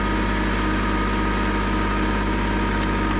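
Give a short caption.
Compact tractor engine running at a steady speed while it drags a landscape rake through leaf litter and sticks, the tines scraping the debris.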